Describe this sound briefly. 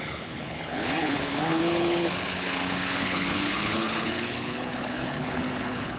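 Small kids' dirt bike engine revving while it is ridden.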